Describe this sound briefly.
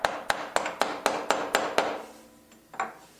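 Rubber mallet tapping a socket to drive a new countershaft seal into a KTM 250 SX engine case.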